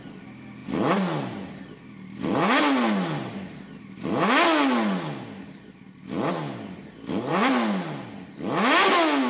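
Yamaha FZ1's inline-four engine idling and blipped about six times, each rev climbing in pitch and dropping back within about a second; the exhaust is really loud.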